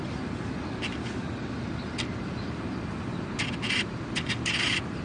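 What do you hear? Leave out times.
Steady low rumble of distant traffic.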